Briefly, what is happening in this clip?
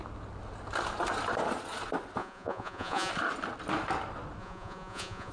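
Sledgehammer blows smashing the wooden case of a dismantled piano.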